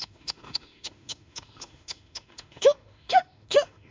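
A quick, even run of sharp clicks, about four a second, then three short, pitched yelps from a dog in quick succession near the end.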